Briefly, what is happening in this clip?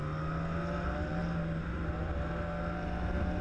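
Engine of a ridden vehicle running steadily.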